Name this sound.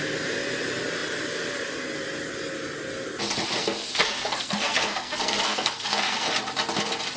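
dump truck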